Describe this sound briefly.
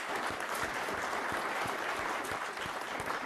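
Small audience applauding.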